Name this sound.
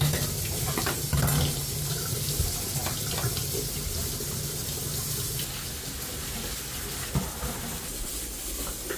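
kitchen tap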